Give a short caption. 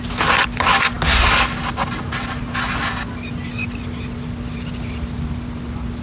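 Hand-sanding a chewed-up wooden table-leaf corner with a folded sheet of 220-grit sandpaper.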